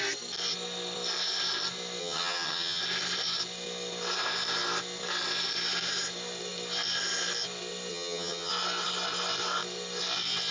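Bench grinder running with a steady hum while a carabao horn slingshot frame is ground against its wheel in short passes. About eight bursts of rasping grinding noise come roughly a second apart, as the horn is pressed on and lifted off.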